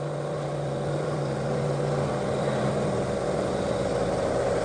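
Diesel truck engine running steadily: a low hum for the first couple of seconds, then a rougher, noisier drone.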